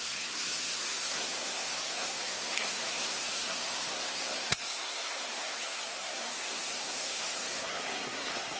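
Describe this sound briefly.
Shallow stream running over rocks, a steady rush of water.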